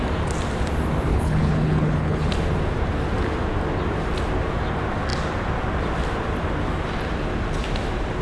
abandoned factory, Neukölln, Berlin - walk in empty factory
walk in abandoned CD factory, broken disks all over on the ground, hum of surrounding traffic in the large hall.
(SD702, Audio Technica BP4025)
13 July, 14:00